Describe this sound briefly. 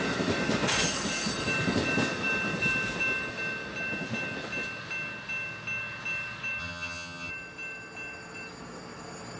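Amtrak passenger train passing close by.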